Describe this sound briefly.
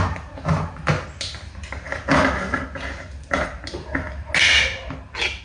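A ring-pull metal can of cat food being opened by hand: a string of clicks and taps as the tab is worked.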